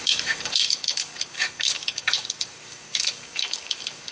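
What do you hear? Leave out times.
Irregular clicks, crackles and rattles of a wire being worked into black corrugated plastic wiring conduit and pressed against a car's sheet-metal floor by hand.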